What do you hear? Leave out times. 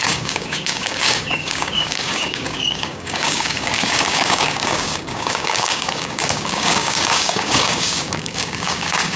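A brown paper courier envelope is torn open and crumpled by hand, and a bubble-wrapped package is handled. The crinkling and crackling is irregular and continuous, with a few sharper crackles standing out.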